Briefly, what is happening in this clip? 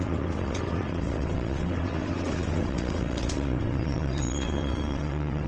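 Diesel engine of an Alexander Dennis Enviro200 single-deck bus heard from inside the saloon. It pulls away.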